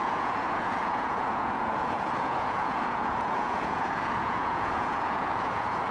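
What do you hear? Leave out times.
Steady rush of motorway traffic alongside the line.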